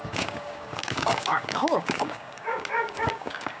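A pit bull barking repeatedly in the house.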